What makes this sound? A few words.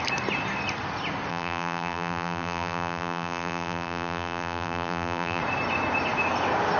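outdoor ambience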